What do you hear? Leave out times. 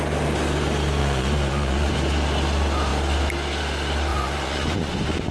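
Coaches of an Indian Railways express train rolling past at speed, a continuous rumble with the clickety-clack of wheels over rail joints.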